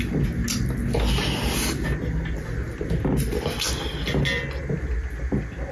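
Eating by hand: fingers mixing and scooping rice on metal plates, with chewing and scattered light clicks and rustles over a low steady hum.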